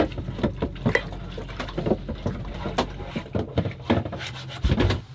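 Irregular clinks and knocks of a metal stovetop moka pot and other kitchenware being handled on a wooden counter, over a low steady hum that fades out about two-thirds of the way through.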